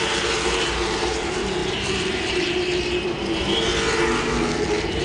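V8 engines of late model stock cars racing around a short oval, a steady drone with no rise or fall.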